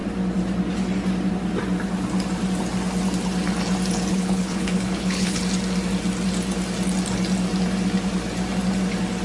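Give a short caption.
Breaded chicken frying in hot oil in a stainless steel pot.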